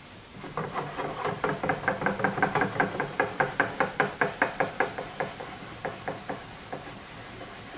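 A regular run of light clicks or knocks, about four to five a second, from parts of a 1917 Avey drill press's head being turned by hand. The clicks build up about half a second in, hold, then grow fainter and slower near the end.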